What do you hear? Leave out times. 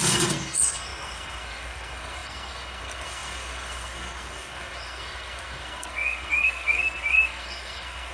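Wild songbirds chirping now and then in short calls, over a steady low outdoor rumble. Two sharp knocks.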